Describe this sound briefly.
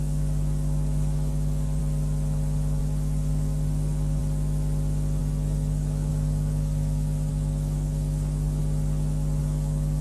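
Steady electrical mains hum with a faint hiss above it; no other sound.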